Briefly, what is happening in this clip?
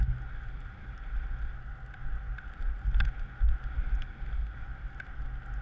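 Skis gliding over snow with wind rumbling on the body-mounted action camera's microphone, and a few sharp knocks.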